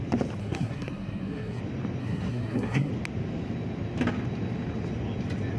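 Steady low rush of an airliner cabin during boarding, with about half a dozen short clicks and knocks scattered through it.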